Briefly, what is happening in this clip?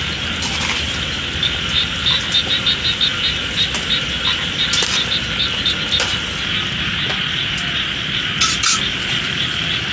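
Outdoor ambience on a rainy day.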